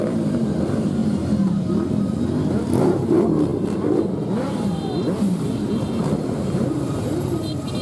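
A procession of motorcycles riding past one after another, many engines revving at once, their pitch rising and falling as each bike accelerates by.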